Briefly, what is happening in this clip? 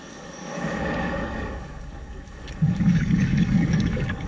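Scuba regulator breathing heard underwater.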